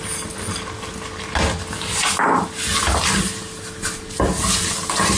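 Heavy wooden spoon knocking and scraping against the side of an aluminium cooking pot as sugar is stirred into thick cooked fruit, a handful of separate sharp knocks over a faint steady hum.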